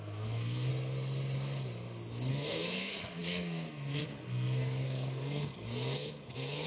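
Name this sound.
SUV engine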